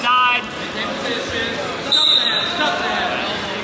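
Voices in a gymnasium during a wrestling takedown: a loud short shout right at the start over general chatter, and a brief high squeak about halfway through.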